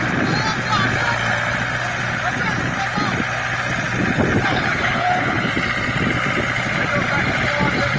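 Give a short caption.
Diesel tractor engines, a Kubota and a Mahindra, running hard under heavy load as the two tractors pull against each other in a tug of war.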